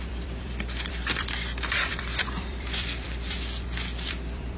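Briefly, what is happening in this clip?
Cardstock paper petals being handled and pressed together: scattered short rustles and light taps over a steady low hum.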